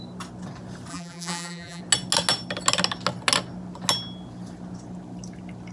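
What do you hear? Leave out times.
Tea ware clinking sharply several times while hot water is poured and drips over the leaves for the rinse before the first infusion.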